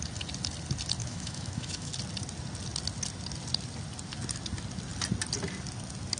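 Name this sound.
frying oil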